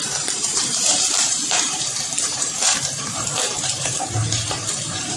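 Chopped garlic, green chilli and spring onion sizzling in oil in a stainless steel pan over a high gas flame: a steady hiss with scattered small crackles.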